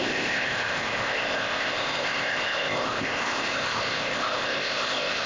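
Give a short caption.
BNSF intermodal Z train of highway trailers on flatcars rolling past at track speed: the steady noise of steel wheels on rail, with a faint high-pitched ringing held throughout.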